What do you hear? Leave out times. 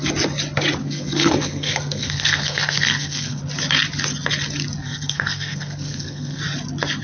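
Metal spoon scraping and tapping against the inside of a plastic cup while stirring carrot oil and powder to break up lumps: many small, irregular clicks and scrapes. A faint, steady low hum runs underneath.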